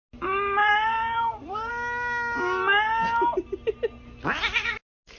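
Domestic cat meowing: three long, drawn-out meows one after another, then a few short sounds and a quick rising call before the sound cuts off suddenly.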